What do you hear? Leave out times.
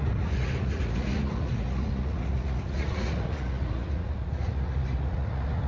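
Low, steady rumble of passing vehicles, slowly fading away.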